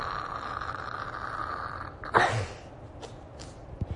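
A woman's drawn-out, breathy, strained vocal sound lasting about two seconds. It cuts off, and a sudden short burst of breath follows. A few faint clicks come after.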